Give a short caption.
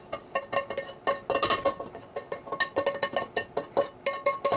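Ground meat and chopped vegetables sizzling in a frying pan, stirred with a wooden spoon against the pan in quick runs of scraping and clatter.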